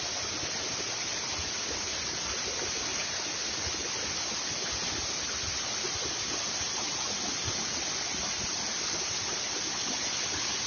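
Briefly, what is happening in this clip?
Steady rushing and splashing of a mountain waterfall at low summer flow, its water falling in thin streams down a rock face.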